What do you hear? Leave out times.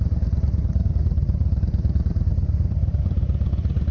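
Harley-Davidson motorcycle's V-twin engine running steadily under way, a loud, low, even drone that starts suddenly.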